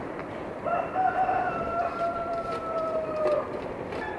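A rooster crowing: one long call that starts about a second in and lasts nearly three seconds, its pitch sinking slightly toward the end. A second crow begins near the end.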